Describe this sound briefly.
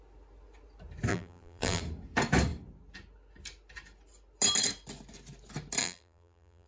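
Claw hammer striking a punch held on small 2 mm aluminium capacitor plates laid on a wooden board, marking drill-hole positions: about seven sharp metallic strikes at irregular intervals, with a few lighter taps between.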